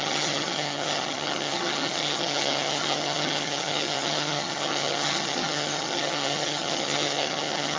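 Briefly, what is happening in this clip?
Soundtrack for a stage performance: a steady, dense wash of noise with a few low held tones underneath and no beat.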